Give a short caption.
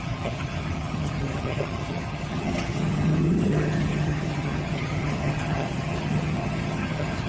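Daihatsu Gran Max van engine running at low speed as the van creeps forward.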